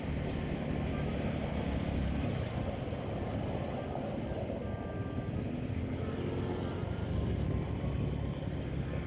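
Motorcycle engine running steadily while riding, with wind noise on the helmet-camera microphone.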